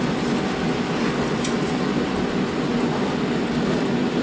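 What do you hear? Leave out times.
Steady low rumble and hum inside the cabin of a Boeing 787-8 taxiing after landing, its engines at idle.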